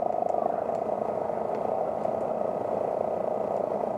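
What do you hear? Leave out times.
Steady drone of a fire engine running on the fireground, even and unchanging, with a few faint ticks over it.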